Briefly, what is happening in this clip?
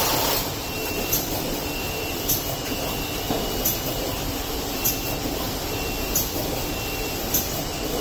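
Automated case packing and palletizing line running: conveyors and a palletizing robot clattering steadily, with frequent short knocks and clacks as cases move and are set down.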